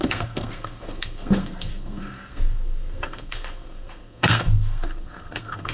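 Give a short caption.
Computer keyboard being typed on: irregular keystrokes and clicks, a few of them louder than the rest.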